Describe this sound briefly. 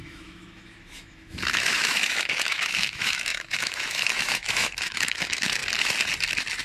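Plastic bin bags, film and crisp packets crinkling and crackling as a gloved hand rummages through a bin.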